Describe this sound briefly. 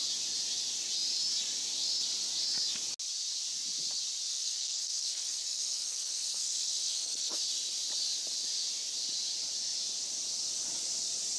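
A chorus of cicadas drones steadily in the trees, high-pitched and continuous.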